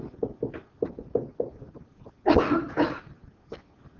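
A pen or stylus taps and scrapes on a writing surface in short strokes, several a second, as handwriting goes on. About two and a half seconds in, a man gives a quick double cough, the loudest sound.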